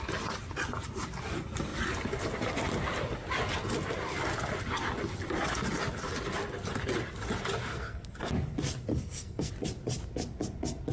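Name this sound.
paper packing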